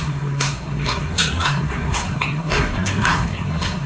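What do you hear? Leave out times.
A person chewing and biting into crisp raw vegetables: many irregular crunches and clicks from the mouth.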